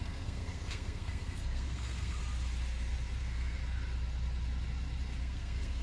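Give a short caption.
Lorry's diesel engine idling, heard from inside the cab.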